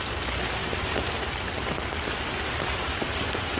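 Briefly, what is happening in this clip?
Steady rain falling on a surface, with single drops ticking sharply here and there.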